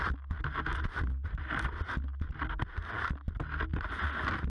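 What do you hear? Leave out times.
Cross-country skis gliding in classic tracks, heard through a camera mounted on the ski: a steady hiss of ski on snow over a low rumble.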